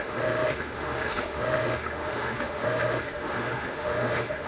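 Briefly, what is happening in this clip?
Electrolux Turbo Economia LTD11 top-load washing machine agitating, most likely in its turbo profile: water and a heavy bedspread churn in the tub, with a faint motor hum that swells at each quick, even stroke of the agitator. Very quiet for a washer.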